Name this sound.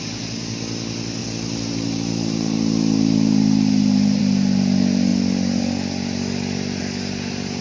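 engine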